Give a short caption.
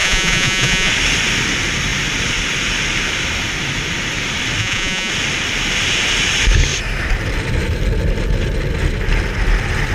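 Airflow rushing over the microphone of a paraglider pilot's camera in flight: a steady hiss that swells and eases several times.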